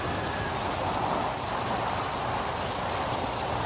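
Steady, even hiss of an old television broadcast recording, with no distinct sounds standing out.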